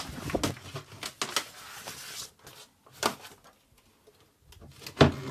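Paper charts rustling as they are laid into a wooden chart table, with a single light click midway. Near the end the wooden chart-table lid is closed: a thump, then a sharper, louder knock as it shuts.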